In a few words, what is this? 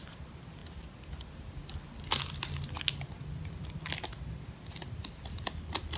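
plastic bag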